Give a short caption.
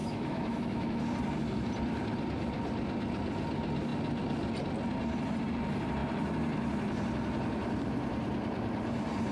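Mercedes-Benz Unimog 1300 L's diesel engine running steadily, with a few light clicks over the drone.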